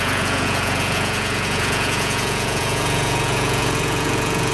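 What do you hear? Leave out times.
Wheel Horse 520-H garden tractor's single-cylinder Kohler Magnum 12 engine running steadily while it drives a single-stage snowthrower, with the hiss of snow being thrown from the chute.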